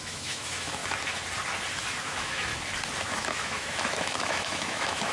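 A crowd of stray cats jostling and eating around a person hand-feeding them: steady rustling and scuffling with many small clicks and scrapes.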